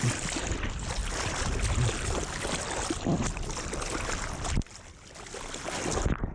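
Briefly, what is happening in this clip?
Water rushing and splashing over a GoPro mounted on a surfboard moving through the surf, with wind buffeting the microphone.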